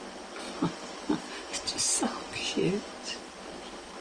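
A woman's soft, wordless murmurs and breathy vocal sounds, four short ones that bend up and down in pitch, with brief crinkly rustles of a sheer organza bag being handled.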